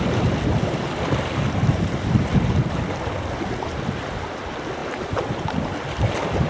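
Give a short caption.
Wind buffeting the camera microphone.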